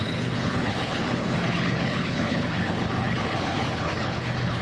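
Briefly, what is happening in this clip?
BNSF diesel locomotives pulling a double-stack intermodal train, with a steady engine drone under loud rolling noise.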